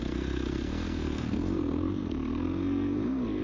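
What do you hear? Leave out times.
Dirt bike engine running while being ridden, its pitch rising and falling again and again with the throttle.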